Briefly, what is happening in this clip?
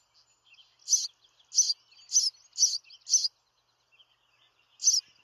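House sparrows chirping.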